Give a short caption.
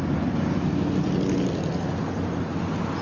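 Hot rod and vintage car engines driving slowly past, a steady low rumble over road noise.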